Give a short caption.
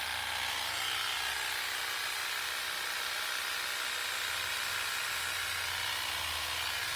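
Ruby electric hedge trimmer (110 V, 180 W, 35 cm blade) running steadily, a constant electric buzz of the motor and reciprocating blades. It runs very quietly.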